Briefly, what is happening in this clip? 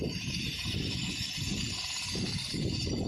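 Richpeace computerized pattern sewing machine running, its needle head stitching a quilted panel while it moves across the frame, with a steady high machine whine over a fast low chatter.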